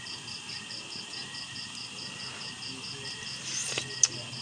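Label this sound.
cricket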